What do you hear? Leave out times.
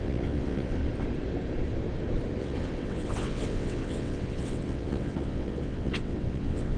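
A steady low rumble throughout.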